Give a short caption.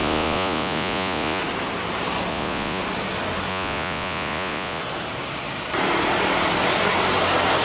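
Jet airliners landing, one clip after another: a steady roar of jet engines and rushing air, broken by sudden changes where the clips cut.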